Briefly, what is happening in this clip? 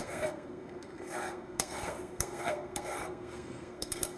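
Flat hand file rasping across the metal face of a Six Shooter gearbox housing in many short, repeated strokes, deburring the shaft holes so the shafts can be pulled out without catching. A faint steady hum runs underneath.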